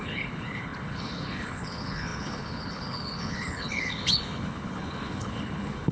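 Outdoor ambience: small birds chirping now and then over a steady low background noise. A single sharp click comes near the end.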